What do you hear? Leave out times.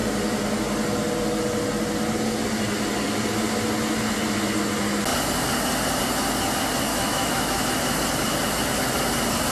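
Steady drone of running diesel machinery in a harbour tug's engine room.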